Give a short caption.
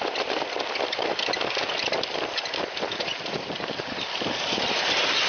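Four-wheel-drive vehicle driving on a rough dirt road, a steady noise full of rattles and crackles.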